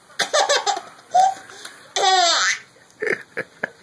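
Baby laughing in bursts: a run of quick laughs about half a second in, then a long high-pitched squealing laugh a little past two seconds, with short laughs near the end.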